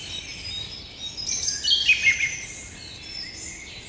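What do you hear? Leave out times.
Several birds calling and singing.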